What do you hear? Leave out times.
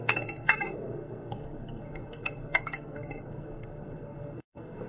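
Metal fork clinking and scraping against ceramic bowls as seasoning paste is scraped out.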